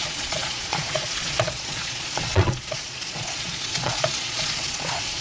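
Watermelon rind strips, onion and red chili stir-frying in a pan with perilla oil: a steady sizzle under light taps and scrapes as they are stirred, with one louder knock against the pan about two and a half seconds in.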